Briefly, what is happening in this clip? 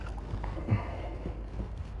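Hands sloshing and splashing in a bucket of water.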